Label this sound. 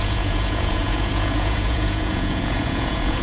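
aircraft engine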